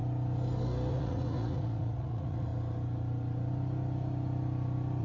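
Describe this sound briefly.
Polaris RZR side-by-side's engine running steadily under way, a constant low drone heard from inside the open cab.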